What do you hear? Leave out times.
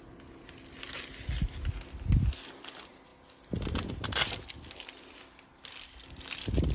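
Soft cloth baby book being handled, its crinkly fabric pages rustling in several short bursts as they are turned and squeezed.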